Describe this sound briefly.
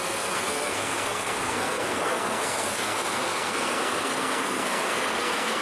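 Scania K230UB city bus driving slowly past on a wet road surface: the engine runs under light load with tyre hiss.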